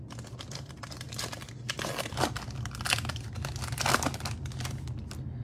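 Foil wrapper of a Donruss Optic basketball card pack being torn open and crinkled by hand: a run of irregular crackles, loudest in the middle.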